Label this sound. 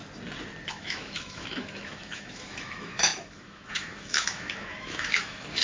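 eating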